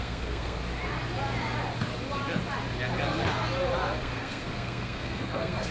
大溪黃昏市場, 桃園市大溪區 - Traditional dusk market
Traditional dusk market
Taoyuan City, Taiwan, 9 August, 15:58